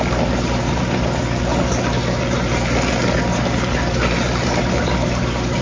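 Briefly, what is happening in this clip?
Water running steadily into a sink, an even rushing noise over a low steady hum.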